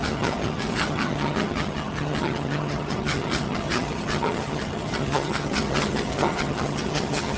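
A very young puppy panting softly, with faint scattered clicks and rustles as it shifts on cloth trousers.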